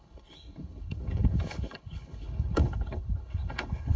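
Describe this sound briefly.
Footsteps and scattered knocks on a wooden deck.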